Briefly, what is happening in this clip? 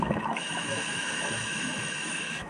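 Scuba diver breathing through a regulator underwater.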